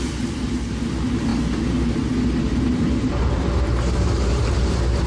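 Pieces of cured meat frying in a wok of hot oil, the oil sizzling and bubbling hard, over the steady low rumble of a commercial gas wok burner.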